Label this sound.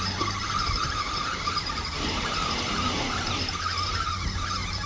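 fishing reel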